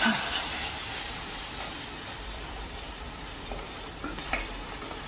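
Toffee sauce of butter, golden syrup and freshly added cream boiling hard in a steel saucepan: a steady hiss and sizzle of bubbling that slowly gets quieter.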